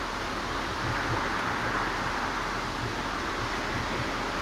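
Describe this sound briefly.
1945 GMC DUKW amphibious truck's six-cylinder engine running steadily as the truck climbs out of the water up a ramp, with water churning at its stern and wind on the microphone.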